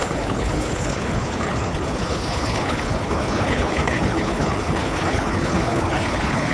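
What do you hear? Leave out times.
Steady background noise of road vehicles: traffic and engines running.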